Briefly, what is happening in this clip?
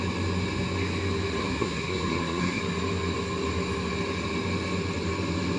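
A steady hum with several held tones over a light hiss.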